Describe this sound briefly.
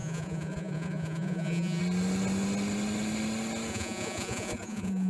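Turbocharged Mazda Miata B6 1.6-litre DOHC four-cylinder heard from inside the cabin under hard acceleration.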